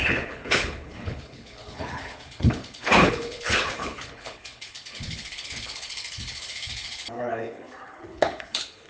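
An office door opening and a bicycle wheeled in over the threshold, with knocks and clatter as the bike and helmet are handled. A steady fast ticking runs for a couple of seconds midway.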